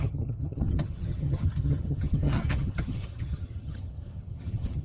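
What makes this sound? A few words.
footsteps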